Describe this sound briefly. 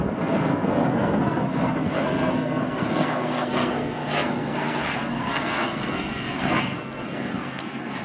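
Fokker 50 twin-turboprop airliner flying low past on landing: a steady propeller drone with a low hum.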